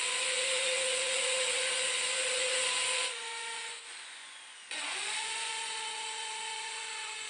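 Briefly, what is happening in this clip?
Corded electric drill boring into a door jamb.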